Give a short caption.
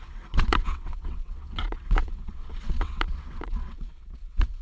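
Deep powder snow spraying over and scraping against a low-mounted action camera as it moves through the snow, with heavy wind rumble on the microphone and many short knocks.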